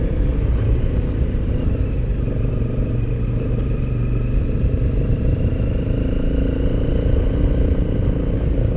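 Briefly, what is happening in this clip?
Motorcycle engine running under way, its note rising and falling several times as the speed changes, over a constant low rumble.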